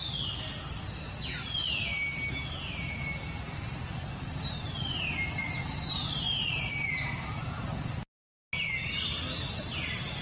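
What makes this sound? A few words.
animal call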